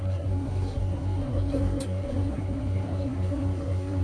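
River cruise boat's engine running steadily, a low hum with a throb pulsing about four times a second.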